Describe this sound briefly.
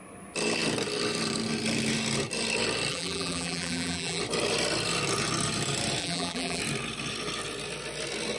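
Wood lathe spinning a square apple burl blank while a gouge roughs it down to a cylinder.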